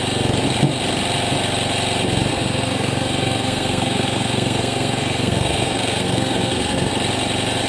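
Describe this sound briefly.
Small gasoline engine of a homemade log splitter running steadily.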